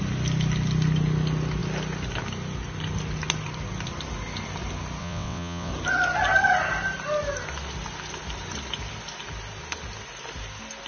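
A rooster crows once, faintly, about six seconds in, over a low steady background.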